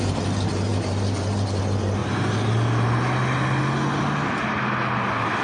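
A PAZ-320302 bus's ZMZ-524 petrol V8 engine running close by. About two seconds in it revs up as the bus pulls away from the stop, then settles.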